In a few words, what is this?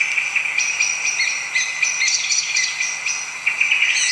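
wild animal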